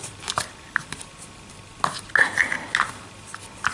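Hard plastic toy parts clicking and knocking together as a Snoopy Happy Meal toy is handled and fitted together: a handful of short sharp clicks and taps spread through the few seconds.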